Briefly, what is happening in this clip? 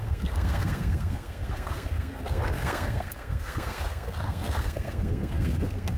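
Wind buffeting the microphone in an uneven low rumble over the steady rush of a shallow river flowing over stones.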